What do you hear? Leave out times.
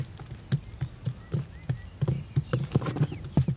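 Quail pecking and scrabbling on a plastic basket.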